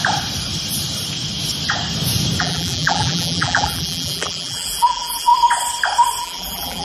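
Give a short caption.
Night-time chorus of crickets and other insects, a steady high trill, with short scattered chirps.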